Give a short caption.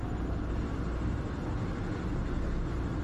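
Metro train running, heard from inside the carriage: a steady low rumble and rolling noise.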